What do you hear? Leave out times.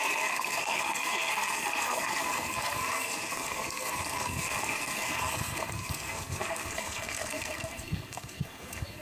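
Liquid poured from a bucket through a plastic-bottle funnel and pipe into a plastic barrel.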